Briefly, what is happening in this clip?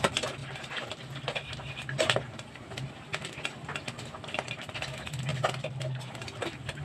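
Pork frying in its own rendered fat in a lidded pan: a steady sizzle with irregular sharp pops and crackles of spattering fat.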